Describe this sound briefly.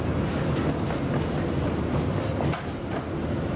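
Freight train's open-top wagons rolling past close by.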